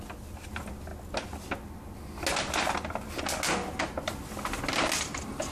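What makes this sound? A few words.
paper bag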